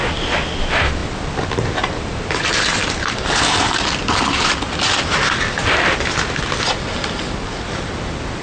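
Paper crinkling and rustling in a burst of a few seconds in the middle, as crumpled scraps of the lettering transfer's backing sheet are gathered up by hand.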